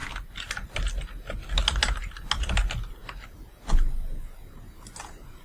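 Typing on a computer keyboard: a quick run of keystrokes entering a password. About three and a half seconds in there is a single louder click, and one more click about a second later.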